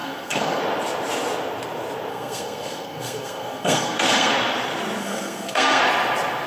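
An aluminium frame bar on a combine grain header being handled and moved: metal clanks and knocks, three sharp ones about three and a half seconds in, just after, and about five and a half seconds in, each ringing out.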